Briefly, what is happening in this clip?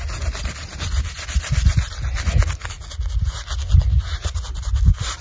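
Shaving brush scrubbing lather into a stubbly beard: a continuous scratchy brushing made of rapid strokes, with frequent dull bumps.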